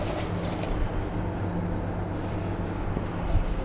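Dried seasoning being sprinkled over a raw salmon fillet in a metal baking pan: a few faint, light ticks over a steady low hum.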